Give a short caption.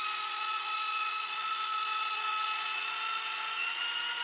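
Benchtop thickness planer running and shaving 2x3 pine boards: a steady motor whine over loud cutting hiss.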